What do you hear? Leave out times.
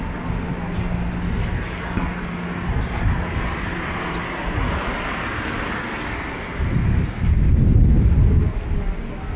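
City street ambience: a steady hum of traffic and engines, with passers-by talking.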